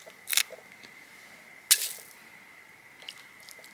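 Small fish being cleaned with a knife and handled on ice: two short, sharp handling sounds, one about half a second in and a louder one about two seconds in.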